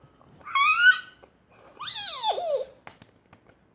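High-pitched, playful vocal squeals: a short one rising in pitch about a second in, then a longer one sliding down, followed by a few faint clicks.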